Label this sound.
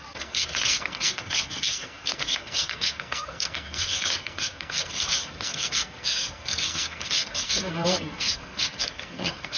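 hand tool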